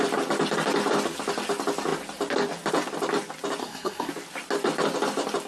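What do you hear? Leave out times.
Wooden spatula stirring and scraping thick semolina halwa in a nonstick pan: a continuous run of wet scrapes and taps.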